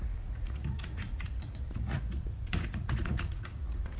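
Computer keyboard typing: quick, irregular keystrokes as a line of PHP code is entered, over a low steady hum.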